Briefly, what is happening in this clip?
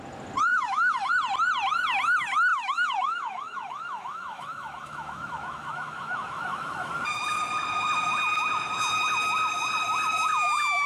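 Fire truck sirens in several passes.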